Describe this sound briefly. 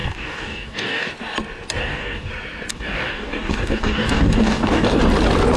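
Wind buffeting the microphone and tyres rolling over a dirt singletrack as a Specialized Stumpjumper mountain bike descends the trail, with scattered clicks and rattles from the bike.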